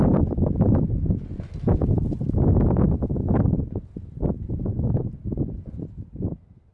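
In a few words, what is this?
wind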